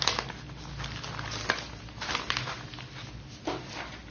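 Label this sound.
plastic bag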